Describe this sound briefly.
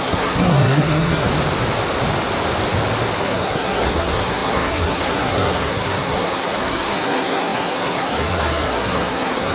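Steady rush of a fast, shallow creek running over rocky riffles.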